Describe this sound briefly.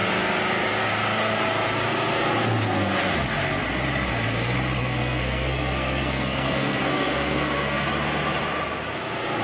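Engine of a MAESA military artillery-towing truck running steadily.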